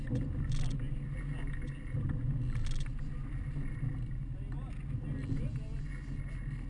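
Twin Suzuki outboard motors running slowly, a steady low rumble under water and hull noise, with a couple of short knocks about a half and two and a half seconds in.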